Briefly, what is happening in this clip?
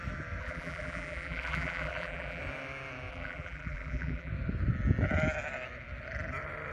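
Flock of sheep bleating.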